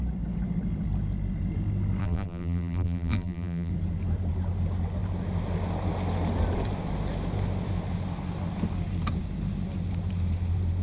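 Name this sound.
outboard motor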